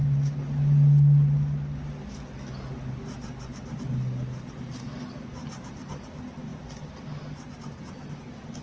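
Brush pen tip drawing strokes on notebook paper, faint scratching as the letters are thickened. A low steady hum rises about a second in and comes back more weakly near four seconds.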